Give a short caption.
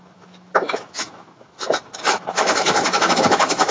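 Hand socket ratchet clicking rapidly in two runs as it backs out the 12 mm bolts of a liftgate strut's upper mount, with a pause between them.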